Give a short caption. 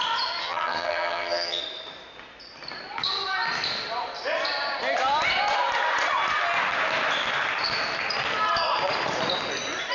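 Basketball being dribbled and bouncing on a gym floor during play, amid indistinct voices of players and spectators in the gymnasium.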